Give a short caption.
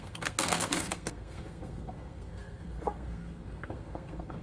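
Rice paper being dipped and swished in a bowl of water.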